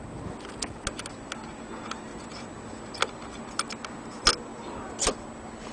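Metal parts at the shuttle and slide plate of a Singer 12K hand-crank sewing machine being handled, giving irregular light clicks and taps, with two louder clacks about four and a half seconds in.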